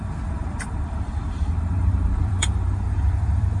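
Two sharp clinks of a metal fork against a plate, about two seconds apart, over a steady low rumble.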